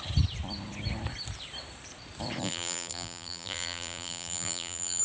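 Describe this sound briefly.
Dogs growling and grunting off and on as they play-fight.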